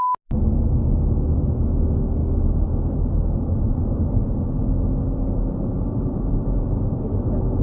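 A short single steady beep at the very start, then the steady rumble of a car driving at highway speed, its road and engine noise heard from inside the cabin.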